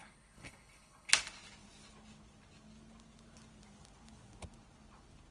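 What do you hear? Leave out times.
A few light knocks of a wooden T-square being set against a wall.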